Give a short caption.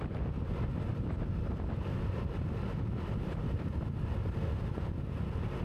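Wind buffeting the microphone of an action camera on a moving motor scooter, over the scooter's engine running steadily at a cruise of about 55–60 km/h. The sound is a loud, even rumble with a faint steady hum above it.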